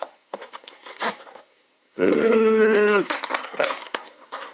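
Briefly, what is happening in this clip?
Cardboard and clear plastic blister packaging of a Disney Infinity figure crackling and crinkling as it is pulled open by hand.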